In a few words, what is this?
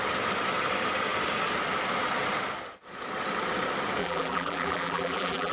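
lathe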